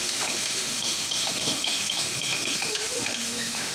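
Okonomiyaki batter and cabbage sizzling on a hot teppan griddle, with spoons scraping and clinking against the mixing bowls as the last of the batter is scooped out.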